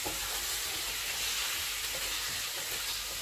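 Mutton pieces with garlic paste sizzling in hot oil on a high flame in a metal karahi while being stirred with a wooden spatula, with an occasional light knock of the spatula against the pan. This is the bhuna stage, with the meat's own juices frying off.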